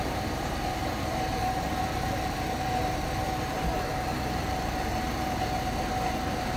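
Steady machine-like background hum and hiss with a faint, even high tone running through it, unchanging throughout.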